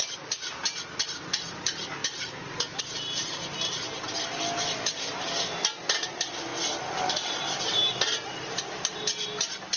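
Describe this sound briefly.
Metal ladle and spatula scraping and clanking against a wok as veg fried rice is stirred and tossed, many quick irregular knocks with an occasional brief metallic ring, over a steady sizzle of frying.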